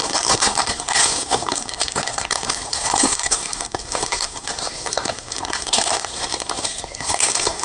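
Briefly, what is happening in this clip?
A cardboard toy box with a clear plastic window being opened by hand: irregular crinkling, crackling and tearing of the packaging.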